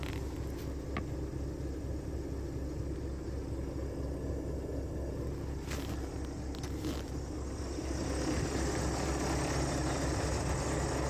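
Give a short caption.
Scania R520's V8 diesel idling steadily, heard from inside the cab.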